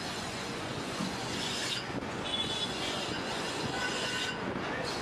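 Steady noise of a busy street, with thin high-pitched squeals about two seconds in and again near the end.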